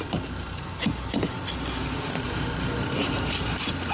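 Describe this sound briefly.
A bare axe head, gripped in the hand without a handle, chopping and shaving down a wooden handle blank held upright against a log.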